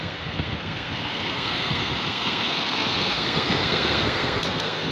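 Small sea waves washing and splashing over shoreline rocks, with wind buffeting the microphone. A brief click about four and a half seconds in.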